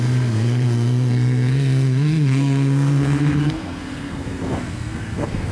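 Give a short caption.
Off-road race cars' engines revving hard as the cars race past one after another. The engine note repeatedly rises and falls with throttle and gear changes.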